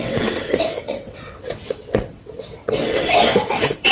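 Oiled foam air filter being pushed by hand into a Hero Splendor's plastic air filter box: stretches of scraping and rustling, with a sharp knock at the start and another about two seconds in.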